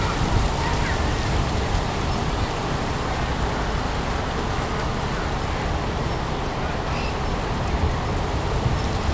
安瀾國小, Jinsha Township - Next to playground
Next to playground, Wind, Student
Zoom H2n MS +XY